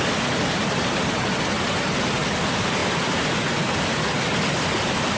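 Mountain creek cascading down smooth rock slabs and between boulders: a loud, steady rush of white water.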